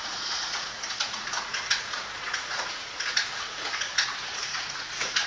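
Piko Vectron BR 193 model electric locomotive and its freight wagons rolling along the track. A faint steady running hiss is overlaid with many irregular clicks as the wheels cross rail joints.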